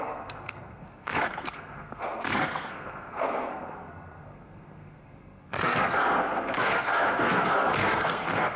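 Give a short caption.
Scattered rifle fire in a battle: irregular single shots and clusters, each with an echoing tail.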